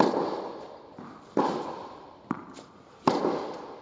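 Tennis ball struck hard by a racket in a rally: three loud, sharp hits about a second and a half apart, each trailing a long echo from the indoor hall, with a lighter tap of the ball between the second and third.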